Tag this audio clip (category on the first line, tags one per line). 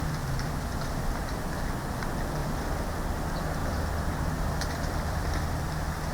Soundscapes > Nature
soundscape
nature
artistic-intervention
Dendrophone
raspberry-pi
alice-holt-forest
modified-soundscape
phenological-recording
field-recording
data-to-sound
weather-data